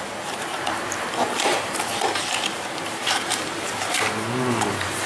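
A cardboard toy box being opened by hand: the end flap is pried up and tape peeled back, giving scattered crinkles and a few sharp clicks of card.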